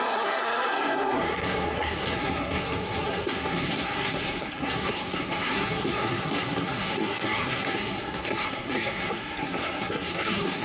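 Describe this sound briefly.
A locomotive horn.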